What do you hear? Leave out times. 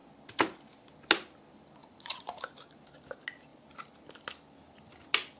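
Soft slime squelching and popping as fingers knead it and push it into a small plastic toy barrel: irregular wet clicks and squishes.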